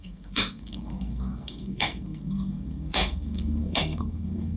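Small clear plastic diamond-painting drill container having its lid snapped open and shut: five sharp plastic clicks, roughly a second apart.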